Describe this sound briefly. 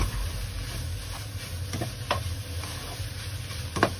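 Chopped nham and scrambled egg sizzling in a wok as they are stir-fried.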